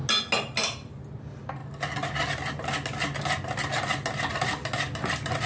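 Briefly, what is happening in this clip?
A wire whisk beating orange juice and corn oil in a plastic bowl by hand.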